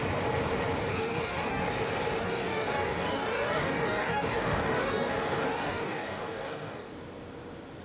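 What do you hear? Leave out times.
Trains passing close by on adjacent tracks: a freight train of hopper wagons rolling by with a steady rumble of wheels on rail, while an electric locomotive hauling passenger coaches comes alongside.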